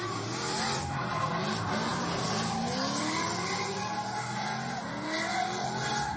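Drift cars sliding through a corner: engines revving up and down and tires squealing as they spin in smoke.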